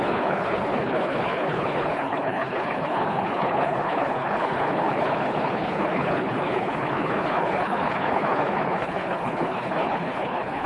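Italian State Railways freight train's covered goods wagons rolling past: a steady noise of wheels running on the rails, easing slightly near the end.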